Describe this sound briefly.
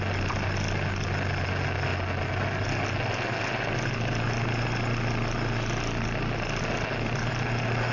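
Scooter engine running steadily while riding, its low drone shifting slightly in pitch with speed, over constant wind and road noise.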